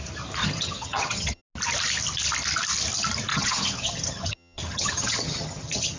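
Water splashing and sloshing in a plastic basin as a baby monkey swims and flips in it and a hand stirs the water. The splashing is busiest in the middle, and the sound drops out completely twice, briefly.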